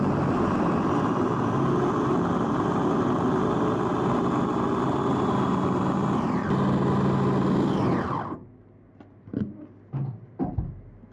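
Two-speed electric food chopper with a stainless-steel motor housing running steadily as it minces chicken, onion and tomato in its bowl, its pitch falling as it winds down and stops about eight and a half seconds in. A few light knocks and clicks follow.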